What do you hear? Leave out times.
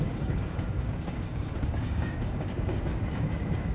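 Freight train tank cars rolling past on steel rails: a steady low rumble with many repeated clicks and knocks from the wheels.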